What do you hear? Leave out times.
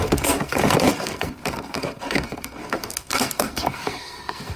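Stiff clear plastic blister packaging being pried and pulled apart: dense crackling and popping.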